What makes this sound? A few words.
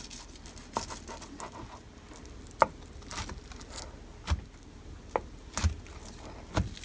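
cling film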